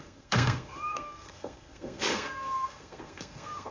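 A front door shuts with a loud thud about half a second in, and a softer knock and rustle follows a little after two seconds. A cat gives three short, thin mews, at about one second, near the middle and near the end.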